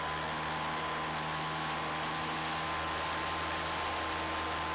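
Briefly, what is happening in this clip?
Radio-controlled aircraft's motor and propeller heard from its onboard camera: a steady high whine over rushing noise.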